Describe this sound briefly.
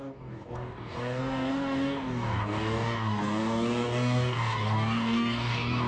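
Drift cars sliding: engines revving up and down hard over loud tyre squeal and skidding.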